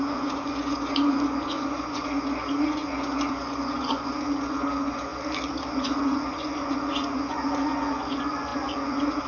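A person chewing a mouthful of crispy deep-fried pork intestine (chicharon bulaklak) close to the microphone, with scattered short sharp mouth clicks. A steady low hum runs underneath throughout.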